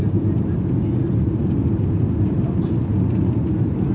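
Airliner cabin noise heard from a window seat as the plane rolls along the ground after landing: a steady, loud, low rumble of engines and airframe.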